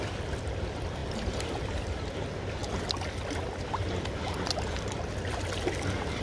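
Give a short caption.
Fast-flowing river current rushing steadily, with a few faint ticks scattered through it.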